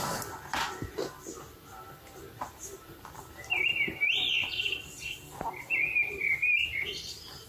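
Recorded bird chirping played through the small speaker of a children's sound book, set off by pressing its 'cheep' button: two short runs of high, fluttering chirps about three and a half and five and a half seconds in. Near the start the board pages rustle and something clicks sharply.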